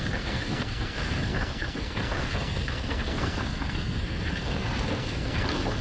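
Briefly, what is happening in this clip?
Wind rumbling on an action camera's microphone over the noise of a Santa Cruz Nomad full-suspension mountain bike riding fast down a dirt forest trail: tyres on dirt with constant small rattles and knocks from the bike.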